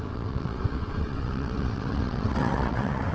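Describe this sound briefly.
A car driving past on a town street, over a steady low rumble of outdoor background noise.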